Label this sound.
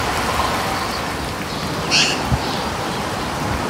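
ambient noise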